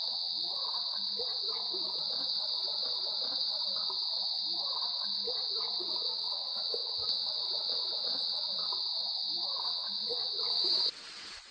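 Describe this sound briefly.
Steady high-pitched insect drone, like cicadas.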